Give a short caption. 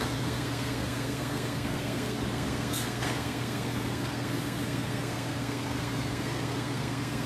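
Steady low mechanical hum of commercial kitchen machinery.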